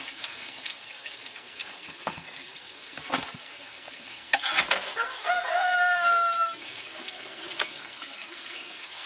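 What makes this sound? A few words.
rooster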